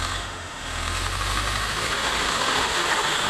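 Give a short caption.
Terex TLB 740S backhoe loader's diesel engine running through a loading cycle, its pitch rising and falling with a whine as the throttle changes.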